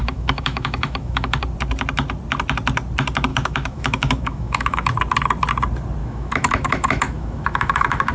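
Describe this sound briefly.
Typing on a GK64X mechanical keyboard fitted with lubed and filmed Gateron Milky Yellow linear switches: a continuous run of keystroke clacks.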